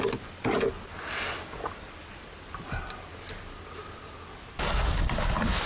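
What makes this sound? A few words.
scraping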